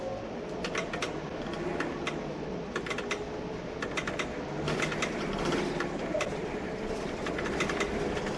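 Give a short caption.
Scania K230UB bus's diesel engine running under load as the bus drives through its ZF Ecomat 6HP502C automatic gearbox, heard from the driver's cab, its pitch drifting up and down. Frequent sharp clicks and rattles from the cab fittings sound over it.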